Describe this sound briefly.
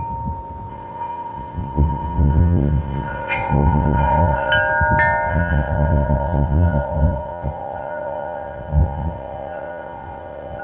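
Wind chimes ringing in gusty wind.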